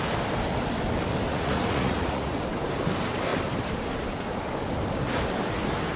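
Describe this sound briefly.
Ocean surf breaking and washing up the beach in a steady rush that swells louder a few times, with wind buffeting the microphone.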